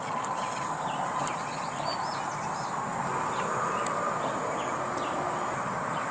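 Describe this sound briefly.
Siamese cat chewing on a grass stalk, scattered crisp clicks of its teeth over a steady outdoor hiss.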